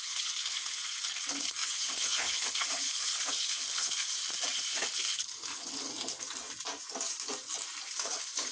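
Mustard seeds and chopped curry leaves sizzling and crackling in hot oil in a small tempering pan, with a spoon stirring against the pan. The sizzle gets quieter about five seconds in.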